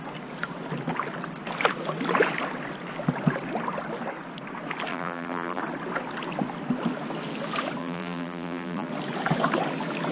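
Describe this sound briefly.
Kayak paddle strokes: the blades dipping and splashing in river water over and over at an uneven pace, with water dripping off them.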